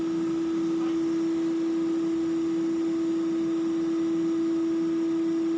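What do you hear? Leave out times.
Steady drone of ship's machinery with one strong held tone, unchanged throughout, with a few faint clinks.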